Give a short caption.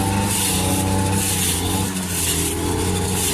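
Engine-driven brush cutter running steadily as its blade shreds dried grass into chaff.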